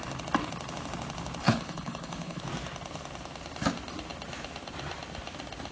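Small battery-powered electric motor of a homemade cardboard-box spin-art machine running steadily as it spins the paper, with four sharp taps or knocks spaced through it.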